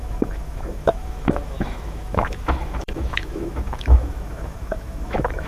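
A person gulping water from a glass, close to a clip-on microphone: a series of short swallowing sounds, one roughly every half second.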